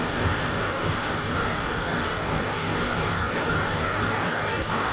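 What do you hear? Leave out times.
Homemade Van de Graaff generator running steadily: a small salvaged ice-machine motor (3050 RPM, 1/70 hp) driving the rubber belt over Teflon and aluminium rollers, a steady mechanical hum and whir.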